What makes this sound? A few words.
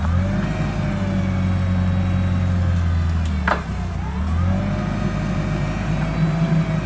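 forklift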